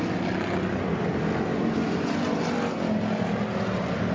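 Pure stock dirt-track race cars running at speed around the oval, several engines droning together in a steady, overlapping drone.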